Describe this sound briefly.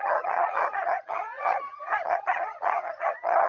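A pack of harnessed sled dogs barking, yipping and howling all at once in a continuous, overlapping din, with a drawn-out howl now and then: the excited clamour of a sled team hitched to the line and waiting to run.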